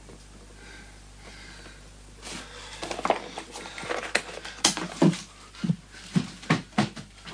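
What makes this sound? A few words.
knocking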